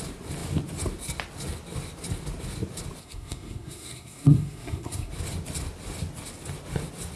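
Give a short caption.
Wooden rolling pin rolling out laminated pie dough on a bamboo cutting board: a soft rolling rumble and rubbing, broken by four sharp knocks of the pin on the board.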